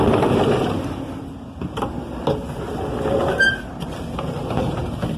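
Sliding glass patio door rolling open along its track with a rough rumble, followed about two seconds in by a sharp click and a brief high squeak.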